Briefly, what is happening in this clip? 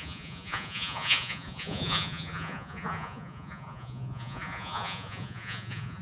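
Continuous high-pitched chorus of insects.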